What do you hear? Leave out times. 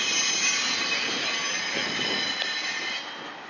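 Double-stack container freight train rolling past, its wheels rumbling on the rails.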